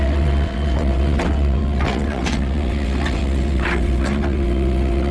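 JCB 3DX backhoe loader's diesel engine running steadily, with several sharp knocks between about one and a half and four and a half seconds in.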